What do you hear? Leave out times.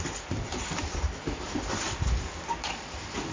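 Cardboard shipping box being cut open and handled.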